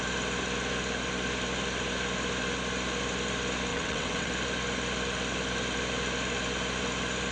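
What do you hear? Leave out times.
Farm tractor's diesel engine running steadily, turning a tubewell pump through a shaft coupled to its rear wheel.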